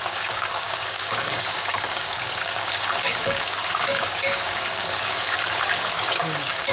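Coated fish pieces, squid rings and prawns shallow-frying in hot oil: a steady sizzle dotted with many small crackles and pops.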